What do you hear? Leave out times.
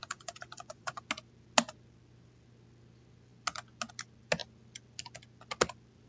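Typing on a computer keyboard.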